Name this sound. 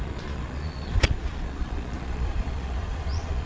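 ambience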